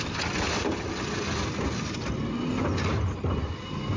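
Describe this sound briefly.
Natural-gas automated side-loader garbage truck working carts: its engine runs throughout while the lifting arm clanks and bangs repeatedly, and a wavering drone rises and falls as the truck moves ahead to the next cart.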